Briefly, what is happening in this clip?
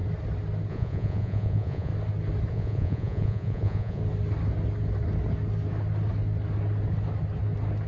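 Outboard motor of a small motorboat running at a steady cruising speed, giving a constant low hum, with wind and water rushing over the microphone.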